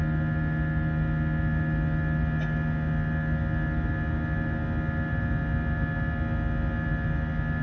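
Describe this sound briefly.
Airbus A320's IAE V2500 turbofan engines at take-off thrust, heard from the cabin over the wing during lift-off and climb-out: a steady drone with fixed whining tones.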